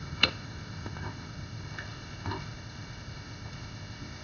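Small metal clicks from the brake cable and brake fittings of an electric scooter being worked into place: one sharp click about half a second in, then a few faint ticks, over a low steady hum.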